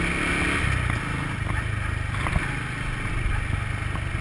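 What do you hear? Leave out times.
Honda scooter's small engine running steadily at low road speed, with wind and road noise on the handlebar-mounted microphone.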